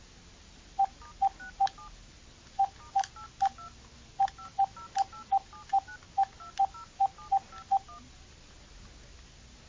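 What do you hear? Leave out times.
Cordless phone handset keypad tones as a number is dialed, one short two-tone beep per button press. About ten presses are spaced out.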